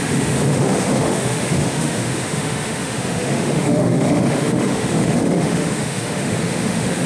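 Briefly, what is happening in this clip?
Heavy rain falling steadily on a gravel yard, a continuous hiss, with low rumbles swelling up several times.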